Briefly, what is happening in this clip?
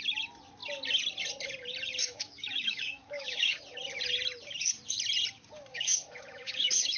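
A flock of budgerigars chattering.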